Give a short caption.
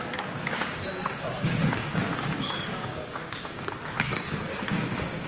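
Table tennis balls clicking and pinging off bats and tables, from several tables in play at once, over a murmur of voices.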